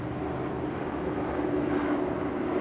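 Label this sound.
rumble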